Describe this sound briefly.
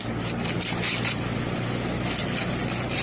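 Fish being scraped on a rock to strip their scales: short, sharp, scratchy scraping strokes in irregular clusters.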